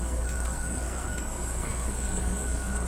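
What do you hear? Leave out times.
Steady low mechanical rumble with thin, steady high-pitched whining tones over it.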